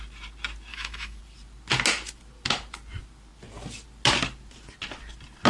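Plastic DVD keep cases and a disc being handled: a string of sharp plastic clicks and knocks, with four louder ones about a second apart from one and a half seconds in, as the disc is pressed onto the case hub and the cases are shut, moved and set down.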